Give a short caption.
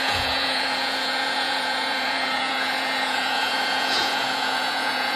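Milwaukee M18 cordless heat gun running: a steady fan whir and rush of air with a constant hum, blowing hot air on a decal to soften its adhesive.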